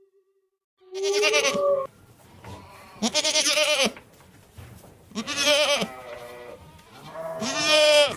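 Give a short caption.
Four wavering animal calls.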